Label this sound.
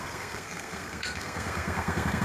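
engine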